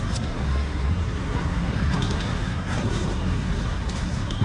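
Street traffic: a steady low rumble of passing motorbikes and cars, with a few faint clicks. A vehicle horn sounds near the end.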